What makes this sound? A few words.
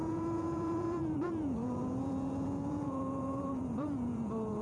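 motorcycle engine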